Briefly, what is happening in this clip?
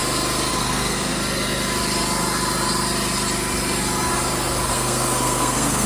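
Wood-Mizer LT35 portable band sawmill running steadily, its engine pulling the band blade through a southern yellow pine cant as it saws off boards.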